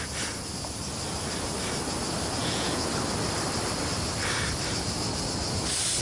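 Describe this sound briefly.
A man sobbing.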